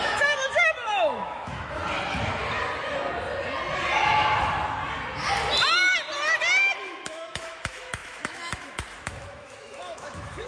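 Voices calling out in a gym, with sneakers squeaking on the hardwood floor in quick bursts. From about two thirds of the way in, a basketball is dribbled for about two seconds, about four bounces a second.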